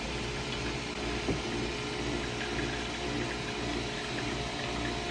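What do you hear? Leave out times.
Nespresso Vertuo coffee machine brewing into a glass.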